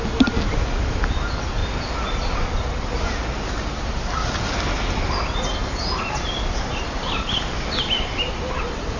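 Several small songbirds chirping and singing in short, scattered phrases, busiest in the second half, over a steady low rumble.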